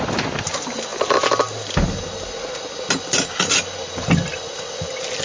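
Mugs and dishes being handled: scattered clinks and knocks, with a cluster of sharp clicks a little past the middle that is the loudest part.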